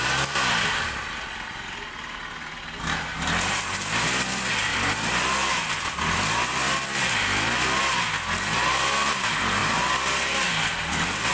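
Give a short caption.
Petrol brush cutter cutting grass, its engine revving up and falling back again and again as the blade swings through the weeds.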